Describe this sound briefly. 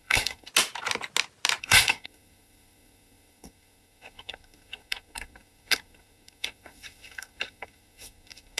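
Fingers and a small tool clicking and tapping on the plastic and metal parts of an opened Sony Walkman WM-BF44 cassette mechanism while a rubber drive belt is fitted.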